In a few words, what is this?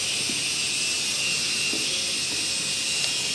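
hiss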